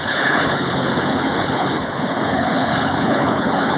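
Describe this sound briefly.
A steady mechanical rumble with a hiss, even in level, of the kind an idling engine makes.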